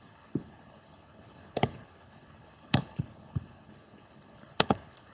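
A handful of sharp computer mouse clicks, about seven, two of them in quick double-click pairs, over faint steady background hiss.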